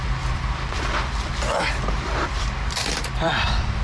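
A man grunting and breathing out hard as he crawls out from under a motorhome and sits up, twice, with a sharp clink about three seconds in. A steady low hum runs underneath.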